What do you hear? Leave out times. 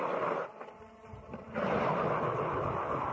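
Power ice auger, driven by a cordless drill, boring through lake ice.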